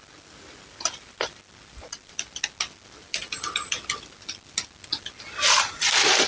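Mostly near silence with a few faint scattered clicks, then a single footstep crunching in dry fallen leaves near the end.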